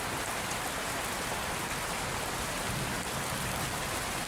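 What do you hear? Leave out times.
Steady rain, an even hiss of falling drops.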